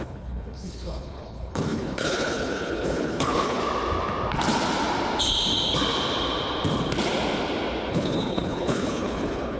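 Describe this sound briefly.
Pickleball rally in an enclosed racquetball court.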